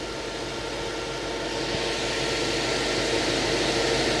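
Subaru WRX's turbocharged flat-four idling with the electric radiator cooling fan running, a steady whooshing noise that grows gradually louder. The fan is on because the engine has reached operating temperature and the thermostat has opened.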